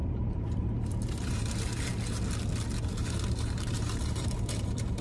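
Paper food wrappers rustling and crinkling, starting about a second in, over a steady low hum inside a parked car.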